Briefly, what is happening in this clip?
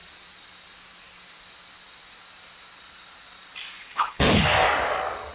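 Jungle ambience of insects droning on a steady high tone, with faint bird chirps.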